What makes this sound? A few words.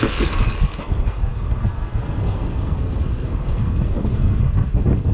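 wind noise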